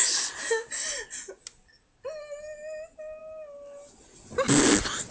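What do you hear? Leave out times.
Stifled giggling and breathy laughter from girls trying to stay quiet.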